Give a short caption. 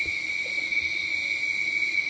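Night insect chorus: a steady, unbroken high trill of crickets, with a fainter low steady tone beneath.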